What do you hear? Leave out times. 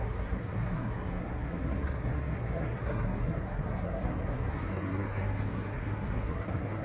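Busy city-street ambience: a steady low rumble of road traffic, cars and buses passing and idling, with snatches of passersby talking.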